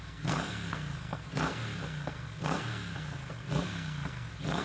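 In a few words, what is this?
motorcycle exhaust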